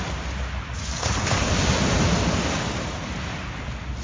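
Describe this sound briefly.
Small Lake Ontario waves breaking and washing up a pebble beach.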